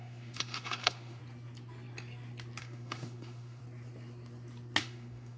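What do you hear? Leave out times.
Sharp, scattered clicks of small cooked sea snail shells (aninikad) being picked off a plate and bitten and sucked open.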